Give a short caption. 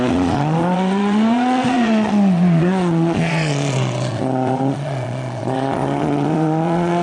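Open-cockpit sports racing car's engine revving hard and lifting over and over as it is driven through tight slalom cones.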